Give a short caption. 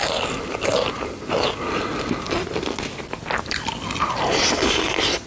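Close-miked eating sounds: a person biting and chewing crunchy food, with irregular crunches and short pauses between them.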